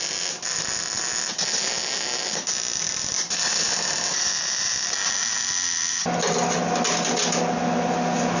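Wire-feed MIG welder (Lincoln Weld Pak 155) arc crackling as a steel patch is tack-welded into a thin sheet-steel mower deck, in about five separate bursts of roughly a second each. About six seconds in the arc stops and a steady low hum with a few clicks takes over.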